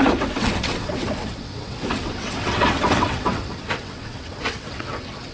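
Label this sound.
cage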